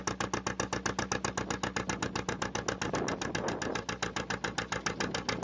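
Fishing boat's diesel engine running with a steady, rapid chugging of about eight beats a second. A rushing noise grows behind it from about two and a half seconds in.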